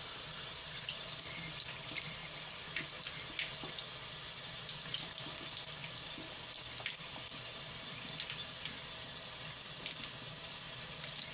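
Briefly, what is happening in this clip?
Thin stream of water running from a kitchen faucet and splashing onto a metal sink grate, with a steady high whine.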